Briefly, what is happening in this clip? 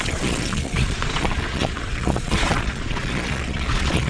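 Wind buffeting an action camera's microphone during a fast mountain-bike descent, mixed with the tyres rolling over a dirt trail and knocks and rattles from the bike.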